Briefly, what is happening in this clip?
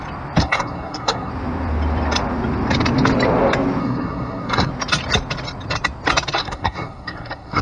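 Irregular sharp metallic clinks and clanks of the steel parts of a MaxxHaul 70238 receiver-hitch crane being fitted to the hitch and tightened down by hand and with tools.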